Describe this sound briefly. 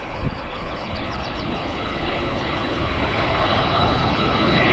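BAe 146 four-engine jet on final approach, gear down.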